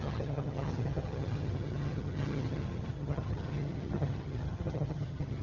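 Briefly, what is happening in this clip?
Hurricane-force wind with heavy wind-driven rain, gusting in surges that buffet the microphone.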